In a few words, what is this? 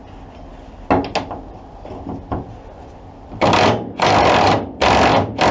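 impact wrench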